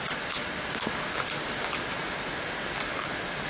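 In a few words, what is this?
hamster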